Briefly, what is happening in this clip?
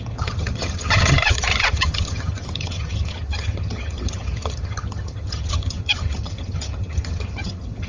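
Small songbirds at a window seed feeder: scattered light taps and clicks of pecking and landing.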